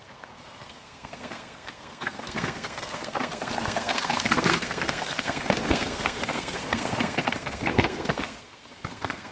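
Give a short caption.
Downhill mountain bikes riding past on a rocky dirt trail, several passes in turn, each swelling and fading: tyres crunching and skidding over dirt, leaves and rock.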